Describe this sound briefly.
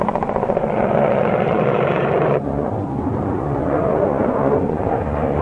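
Jet engine noise, loud and steady, from an aircraft taxiing.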